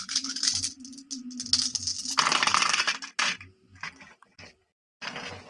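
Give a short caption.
Handling noise from glass marbles and plastic toy trucks: irregular clicks, clinks and rustles as marbles are scooped up in a hand and the toys are picked up and moved.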